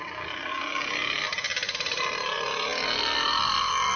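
Engine of a red bajaj auto-rickshaw running with a steady, rough putter, growing gradually louder.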